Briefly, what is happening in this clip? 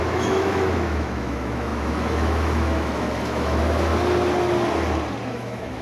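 Front-loader garbage truck's engine running as the truck pulls away along the street: a low rumble under a whine that rises and falls several times while the truck gathers speed.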